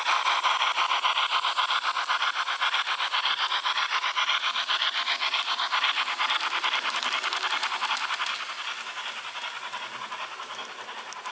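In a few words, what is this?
model locomotive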